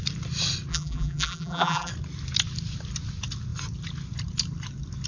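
Close-up eating sounds: people chewing fish in sweet and sour sauce, with many sharp little clicks of lips and fish bones, over a steady low rumble. A brief murmur of voice comes about one and a half seconds in.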